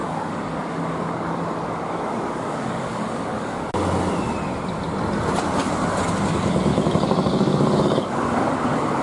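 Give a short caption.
Diesel dump trucks driving past one after another in city traffic, their engines running with tyre and road noise. The sound swells as each truck goes by.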